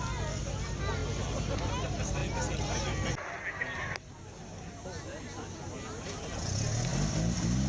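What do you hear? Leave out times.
Mud-bog truck engines running hard: one engine holds high revs.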